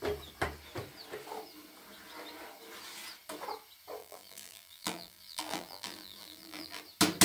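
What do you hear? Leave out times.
Wooden plunger churning butter in a plastic bottle of milk.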